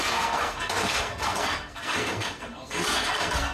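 Pots and pans rattling and clattering against one another as they are rummaged through and pulled out of a pantry, in a string of sharp clanks.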